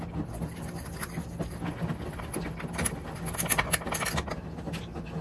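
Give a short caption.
Small kitchen handling sounds: soft scratches, taps and clicks as a knife cuts a loaf cake on a wooden board and a metal spoon stirs lemon icing in a small glass.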